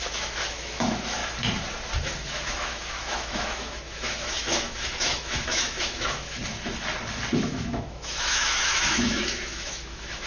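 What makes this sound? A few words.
sink tap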